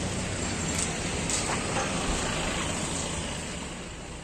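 Roaring noise of a large building fire, with a few sharp crackles and pops, over a steady low hum; it fades out near the end.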